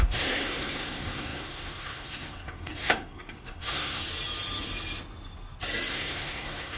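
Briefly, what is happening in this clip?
Compressed air hissing in repeated bursts as a lever valve cycles an air-operated shop press.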